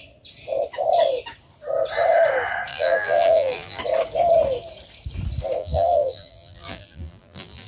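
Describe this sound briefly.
Several doves cooing over and over.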